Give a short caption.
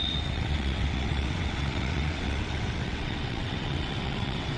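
Road traffic at a busy junction: motorcycle, scooter, auto-rickshaw and car engines running and passing.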